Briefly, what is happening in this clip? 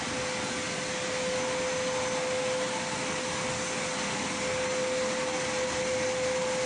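A small electric motor running steadily, pushing a rush of air with one constant hum.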